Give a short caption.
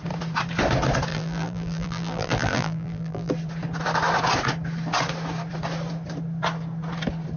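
Corrugated cardboard shipping box being opened and handled: irregular rustles, scrapes and knocks.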